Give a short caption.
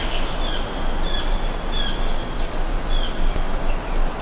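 Insects trilling steadily at a high pitch with a rapid pulse.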